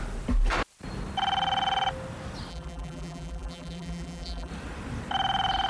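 Landline telephone ringing twice, each ring under a second long, about four seconds apart. A single thump comes about a second before the first ring.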